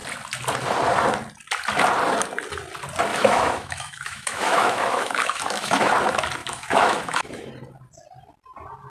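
Hands sloshing and swirling thick muddy water in a plastic tub, in repeated loud swishing surges. The sloshing stops about seven seconds in, leaving only small, quiet splashes.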